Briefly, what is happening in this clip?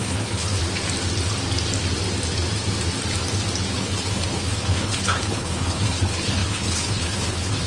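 Sliced shallots, garlic, galangal, lemongrass and bay leaves sizzling steadily in oil in a frying pan as they are stirred with a silicone spatula. Two sharp taps.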